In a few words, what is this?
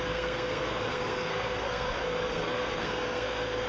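air dryer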